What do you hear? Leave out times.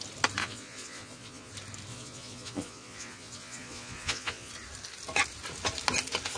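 Green chillies, chopped garlic and curry leaves frying in hot coconut oil in a pan, with scattered crackles and pops.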